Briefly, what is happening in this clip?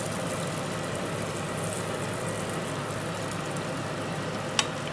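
Sunflower oil sizzling steadily as sweet rice-flour fritters (seeni ariyatharam) deep-fry in a pan.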